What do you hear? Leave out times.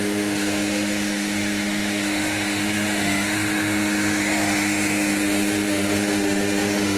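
Engine of a Lesco commercial walk-behind lawn mower running at a steady speed as the radio-controlled mower drives across the lawn.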